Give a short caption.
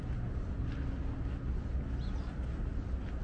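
Downtown street ambience: a steady low rumble of passing traffic, with a few faint scattered clicks.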